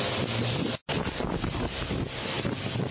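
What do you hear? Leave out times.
Motor of a wooden river longboat running steadily under way, with wind buffeting the microphone and water rushing past.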